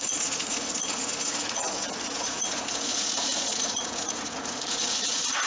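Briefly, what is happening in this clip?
Melted butter sizzling and crackling faintly on a paratha on a hot griddle, with soft scrapes of a metal spoon spreading it across the surface.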